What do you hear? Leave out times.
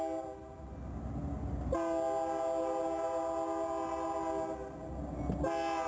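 Diesel freight locomotive sounding its multi-note air horn in long blasts with short breaks between them as the train approaches and passes close by. The low rumble of the locomotives can be heard in the breaks.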